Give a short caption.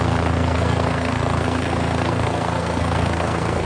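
Air-ambulance helicopter coming down to land.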